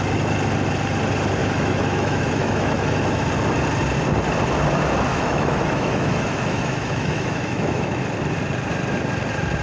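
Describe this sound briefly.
Motorcycle engine running at a steady speed while riding, with wind and road noise.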